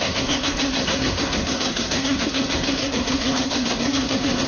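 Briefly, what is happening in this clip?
Steam locomotive working past with its train: a rapid, even beat of exhaust and wheels that grows louder as it nears.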